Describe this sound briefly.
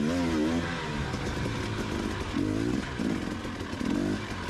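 Dirt bike engine being ridden off-road, its pitch rising and falling again and again as the throttle is opened and closed.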